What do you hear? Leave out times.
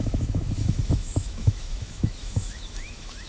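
Tall grass rustling and knocking as a hand gropes in it for a landed bass.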